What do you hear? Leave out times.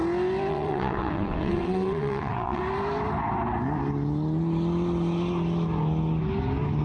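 Drift car's engine revving up and down through a drift, over tires sliding on the track. Its pitch swings repeatedly.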